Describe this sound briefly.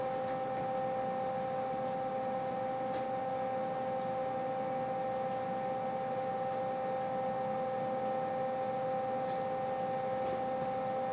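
Steady machine hum made of two held tones with fainter higher ones, a sound typical of a motor's whine.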